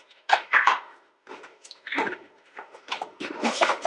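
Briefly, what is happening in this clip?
Scuffing footsteps and shuffling of people moving on a gritty stone floor in a small stone chamber, as a series of short, irregular rasping noises.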